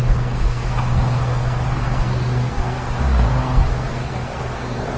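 A Traxxas K5 Blazer radio-controlled truck's electric motor and drivetrain running as a steady low hum, with a brief deeper rumble a little past three seconds in.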